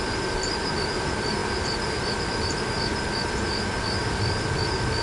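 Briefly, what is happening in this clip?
Insects chirping in a regular, rapid high-pitched rhythm over a steady outdoor hiss.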